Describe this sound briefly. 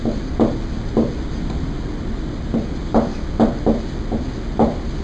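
Marker on a whiteboard: short, irregular taps and strokes as numbers and brackets are written.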